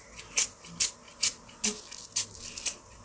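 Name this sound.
spray bottle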